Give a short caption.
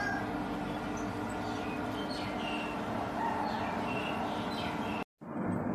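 SMARTHOME AP-180 air purifier fan running steadily with a faint hum.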